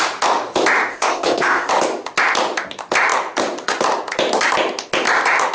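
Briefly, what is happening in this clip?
A slow clap.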